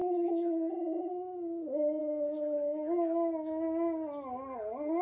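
Malamute-husky cross dog howling: one long howl held at a steady pitch, dipping briefly twice, the second time about a second before it ends.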